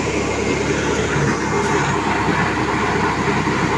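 Steady engine rumble from sand-piling machinery running without pause.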